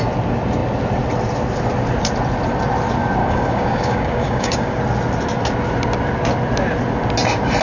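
Interior running noise of a Taiwan High Speed Rail 700T electric train in motion: a steady rumble and hum with faint steady tones, broken by a few sharp clicks, two of them close together near the end.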